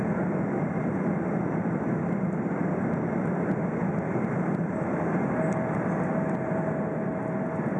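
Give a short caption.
Steady cabin noise inside a Boeing 777-300ER airliner descending on approach: the even rush of airflow and engine noise.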